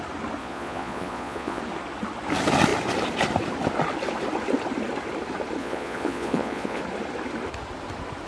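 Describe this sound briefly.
Shallow stream running over rocks, a steady rush of water.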